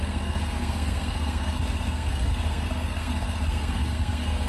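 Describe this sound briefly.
Norwood HD38 portable sawmill's engine idling steadily.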